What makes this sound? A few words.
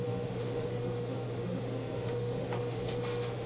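hum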